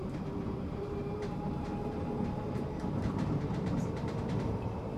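Tram running on rails: a steady rumble with an electric motor whine that rises in pitch, as when picking up speed, and scattered sharp clicks from the wheels on the track. The whine stops right at the end.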